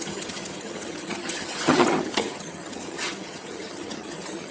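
Ragi dosas sizzling on a hot nonstick tawa: a steady crackling hiss, with a few spatula taps or scrapes against the pan near the middle.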